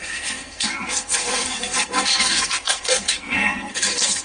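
Utility knife blade carving and scraping pink foam insulation board, a run of short, irregular scratchy strokes.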